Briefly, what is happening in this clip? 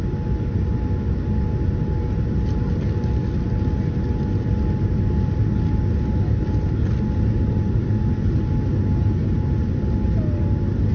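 Steady cabin noise of a Boeing 787-9 airliner on descent: the low rumble of its Rolls-Royce Trent 1000 engines and the airflow over the fuselage, with a steady tone running through it.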